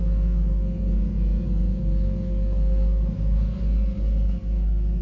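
Nissan GU Patrol with a turbocharged TB48 straight-six petrol engine cruising on the road: a steady engine drone over heavy low rumble that swells and dips.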